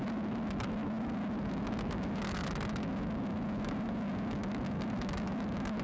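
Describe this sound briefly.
Wind and road rumble on a bicycle-mounted action camera's microphone while riding a road bike at speed: a loud steady rush with a low drone underneath.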